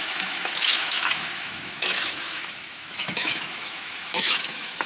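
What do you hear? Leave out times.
Pieces of bamboo rat meat sizzling as they are stir-seared in a hot pot until firm.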